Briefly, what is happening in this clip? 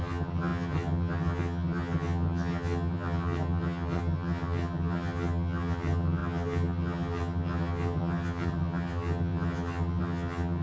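A keyway broach on a CNC lathe cutting a keyway in a part's bore, stroking back and forth in a fast, even rhythm of short clacks over the machine's steady hum.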